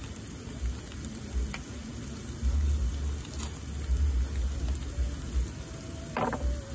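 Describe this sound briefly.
Rain pattering steadily.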